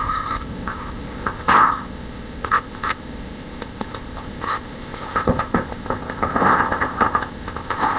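Bricklayer's trowel scraping mortar along brick joints, with several sharp taps and knocks of trowel and bricks; the loudest knock comes about one and a half seconds in.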